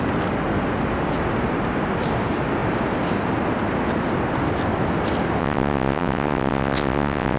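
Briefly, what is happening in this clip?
Steady wash of ocean surf on a wide, flat beach, with faint, sharp ticks scattered through it.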